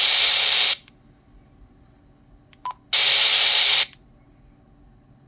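Handheld transceiver's speaker hissing with open-squelch static on an empty airband channel, cutting off abruptly about a second in. Just before three seconds a short key beep sounds, then another burst of static for about a second, again cut off sharply.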